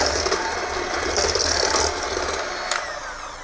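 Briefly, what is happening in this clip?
Electric hand mixer running, its beaters churning and rattling against a stainless steel bowl while creaming butter and sugar.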